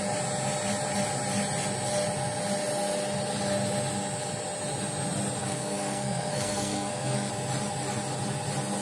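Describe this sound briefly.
Wood CNC router at work: the spindle's steady high whine over the noise of the bit cutting wood.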